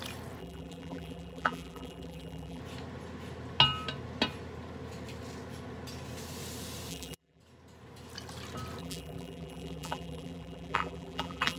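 Water poured into a stainless-steel pot of broth at the start, then a steady hiss of the heating broth with a few ringing clinks of a bowl and spoon against the pot. The sound cuts out briefly just past halfway and fades back in.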